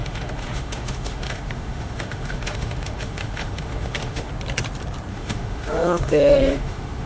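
Light, irregular small clicks and taps all through, like quick strokes and taps on a desk. About five and a half seconds in, a person's voice makes a short wavering sound lasting under a second, the loudest thing here.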